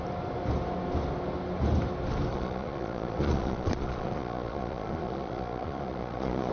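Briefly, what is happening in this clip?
Route bus heard from inside the passenger cabin while driving: steady engine drone and road rumble with a faint hum.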